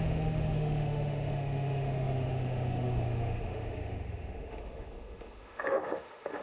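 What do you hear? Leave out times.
Kawasaki Ninja 650R's parallel-twin engine, breathing through a quiet custom 'stealth' exhaust, running at a steady cruise heard from the rider's seat under a rush of wind noise.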